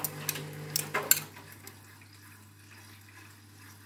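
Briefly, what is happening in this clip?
Front-loading washing machine drum turning a load of backpacks in the main wash: motor hum, water sloshing, and sharp clicks and knocks as the backpacks tumble.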